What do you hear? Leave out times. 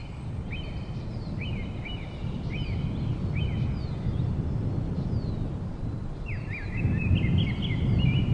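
Small birds chirping in short, quick repeated calls, over a low outdoor rumble that grows steadily louder.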